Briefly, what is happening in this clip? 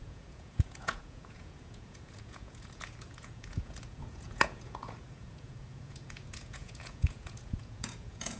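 Crinkly toy wrapper being torn open and crumpled by hand.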